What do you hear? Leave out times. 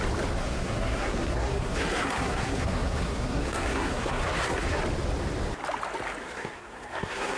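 Outdoor wind and lake water noise, with a low wind rumble and scattered splashing rises.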